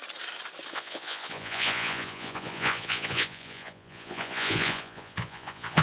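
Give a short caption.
Plastic packaging bag rustling and crinkling as an LED video light is unwrapped and handled, with a few short clicks and knocks from the light's hard plastic housing.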